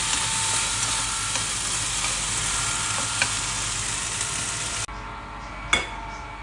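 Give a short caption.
Beef and vegetables sizzling in a stone-coated wok as they are stir-fried with chopsticks.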